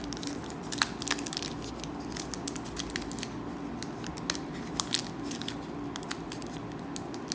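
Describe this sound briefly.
Foil Pokémon booster pack wrapper crinkling and being torn open by hand, with scattered sharp crackles throughout.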